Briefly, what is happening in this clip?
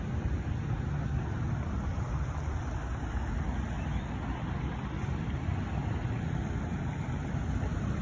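Steady low rumble of distant city traffic, with no distinct events standing out.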